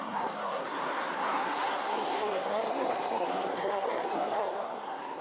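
A fire engine running close by, a loud steady rumble that swells about two seconds in and eases off near the end.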